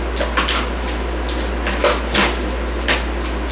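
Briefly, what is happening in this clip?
Plastic baby bottles and parts clicking and knocking as they are set onto the plastic rack of a Tommee Tippee microwave steriliser.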